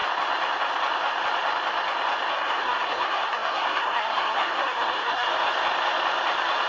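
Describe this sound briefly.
Diesel engine sound of a Piko V 200 model locomotive, a humming note that slowly falls in pitch.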